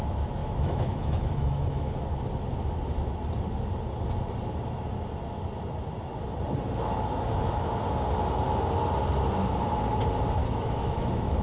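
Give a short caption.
Mercedes-Benz Citaro C2 LE city bus's engine and ZF Ecolife automatic drivetrain running, heard inside the cabin at the rear.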